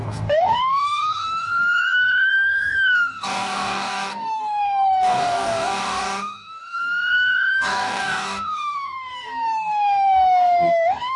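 Fire engine siren wailing, its pitch slowly rising and falling every few seconds, with three blasts of the truck's horn sounding over it in the middle.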